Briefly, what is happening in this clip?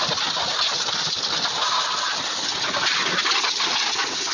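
Pressure washer running, its high-pressure jet of water hissing steadily as it sprays a scooter's bodywork and the floor beneath.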